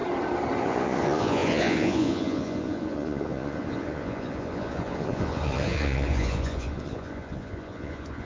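Motor vehicles passing close by on the road. One sweeps past about one and a half seconds in, and another with a deep rumble goes by around five and a half to six and a half seconds in.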